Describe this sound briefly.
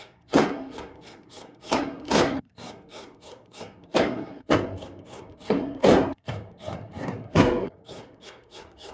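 Irregular knocks, taps and rubbing from refitting screws and handling the sheet-metal back of a Samsung dryer.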